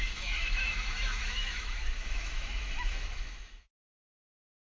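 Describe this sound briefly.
Wind rumbling on a helmet-mounted action camera's microphone during a group bicycle ride, with voices of the surrounding riders talking.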